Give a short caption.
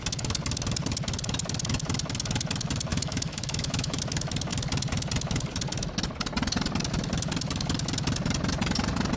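Diesel tractor engine chugging with a fast, even beat.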